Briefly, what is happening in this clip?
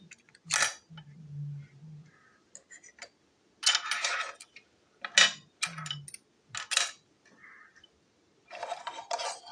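Small plastic toy train parts clicking and clattering as they are pried apart and set down by hand, a series of separate sharp knocks and rattles with short pauses between.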